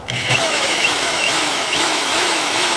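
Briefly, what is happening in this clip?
Corded electric drill spinning a self-tapping screw into a spoiler on a car's trunk lid.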